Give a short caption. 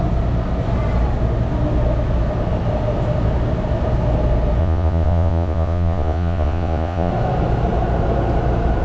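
Taichung MRT Green Line metro car heard from inside while running on an elevated track: a steady low rumble from the wheels and running gear, with faint motor tones coming and going.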